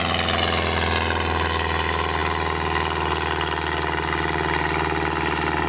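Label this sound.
light airplane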